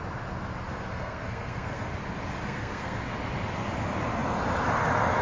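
Road traffic noise: a steady low rumble with a vehicle passing, which swells from about three and a half seconds in.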